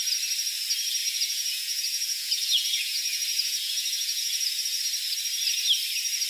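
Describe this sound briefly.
Insects trilling in a steady high-pitched drone.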